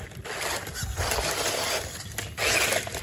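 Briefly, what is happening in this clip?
Electric motor and gearbox of a toy RC rock crawler whining as it crawls over loose dirt, the throttle cutting in and out many times.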